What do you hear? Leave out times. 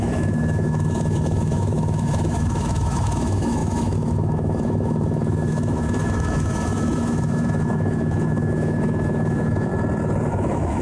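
Helicopter in steady cruising flight heard from inside the cabin: a loud, even drone from the rotors and engine with a thin, constant high whine above it.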